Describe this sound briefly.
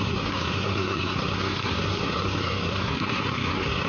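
Tractor diesel engine running steadily under load as it pulls a working rotavator, which adds a dense churning noise as it tills the soil.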